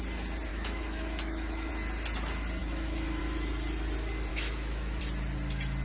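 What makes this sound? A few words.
generator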